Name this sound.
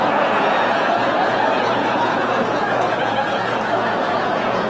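audience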